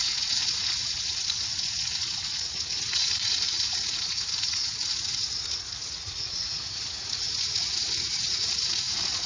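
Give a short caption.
A jet of water spraying onto an elephant's head and back: a steady hiss and splatter of spray, with water streaming off the animal.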